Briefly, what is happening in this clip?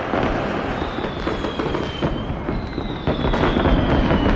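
Fireworks going off: a dense crackle of many quick pops and bangs, with two long whistles that slowly fall in pitch.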